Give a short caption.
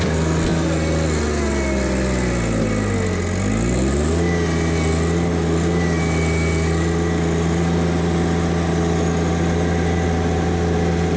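John Deere 1025R compact tractor's three-cylinder diesel engine running steadily at high speed.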